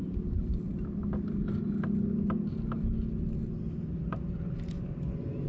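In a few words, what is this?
motor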